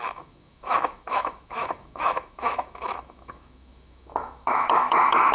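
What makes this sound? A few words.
ratchet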